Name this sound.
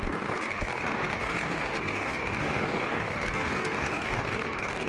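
firecracker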